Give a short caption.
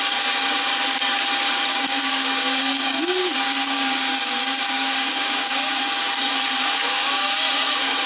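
Hard plastic Habitrail OVO cage parts being fitted together by hand: scattered sharp clicks and knocks, with short squeaks as tubes and connectors are twisted into place, over a steady hum.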